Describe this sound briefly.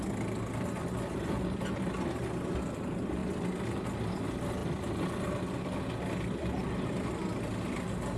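Small mountain monorail car's engine running steadily as the car crawls along its rail, heard from on board.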